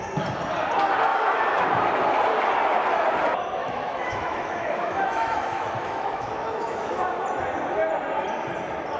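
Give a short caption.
Futsal match sound in a large indoor hall: the ball thudding off feet and the wooden court, with players' shouts and crowd voices throughout.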